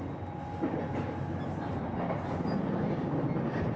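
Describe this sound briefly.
Riding inside a JR East E233-series electric train's motor car while it runs.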